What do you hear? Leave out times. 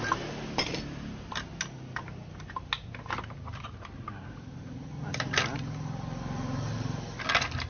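Metal parts of a motorcycle engine clinking and tapping while the clutch assembly is worked off the crankcase and handled.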